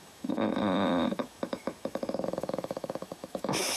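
A person's wordless, frustrated groan. It starts about half a second in, breaks after about a second into a fast, creaky rattle lasting about two seconds, and ends with a short breath near the end.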